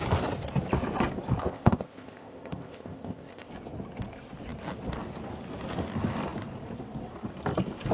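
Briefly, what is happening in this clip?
Plastic kayak being dragged over grass and brush by its carry handle: the hull scrapes and rustles steadily, with irregular knocks and bumps as it catches on the ground.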